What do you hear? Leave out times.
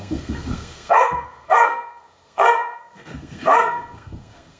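American Eskimo Dogs play-barking: about twenty short barks, often in quick pairs, at irregular intervals.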